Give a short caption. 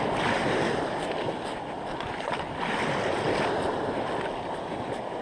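Small sea waves lapping and water sloshing, with wind on the microphone.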